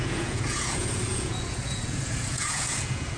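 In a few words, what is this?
peanut roasting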